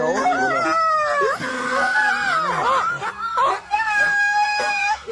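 A dog howling in long, wavering cries that glide up and down in pitch, ending on a steadier held note.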